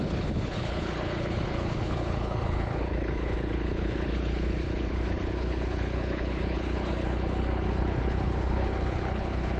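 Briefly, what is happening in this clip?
Motorcycle engine running at a steady cruise on the open road, with a constant low wind rumble on the microphone.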